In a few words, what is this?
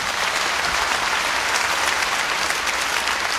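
audience applause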